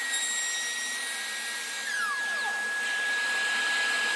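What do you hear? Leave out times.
Makita trim router running at speed while cutting into red oak: a steady high whine with a rushing hiss.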